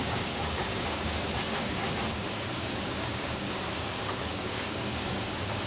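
Steady, unbroken rush of a waterfall.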